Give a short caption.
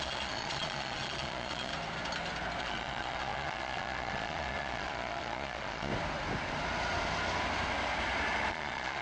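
A heavy vehicle engine running steadily, with a few sharp knocks and clunks over it.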